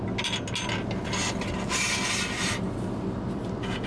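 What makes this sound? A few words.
metal rail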